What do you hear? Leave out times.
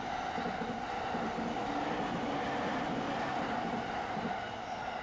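Japanese railway level-crossing warning bell ringing in quick, even pulses while JR electric commuter trains run past.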